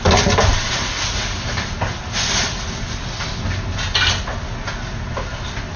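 Kitchen handling noise: a loud knock or rustle about half a second in, then a few softer knocks and shuffles over a steady low rumble.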